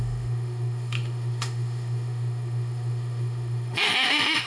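A plastic duck call blown once, giving a loud quack about four seconds in. Before it there is only a low steady hum and two faint clicks.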